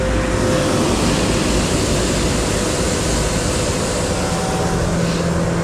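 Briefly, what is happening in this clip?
Sewer jetter truck's engine and high-pressure pump running.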